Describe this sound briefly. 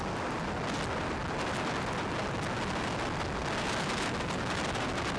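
Loud, steady wind buffeting and road rumble on a camera riding low on a moving Gtech Z9 electric scooter.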